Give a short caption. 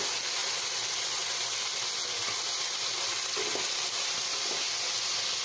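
Tuna and chopped garlic frying in hot oil in a wok.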